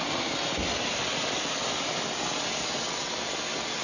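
Ground fountain firework (flower pot) spraying sparks with a steady, loud hiss.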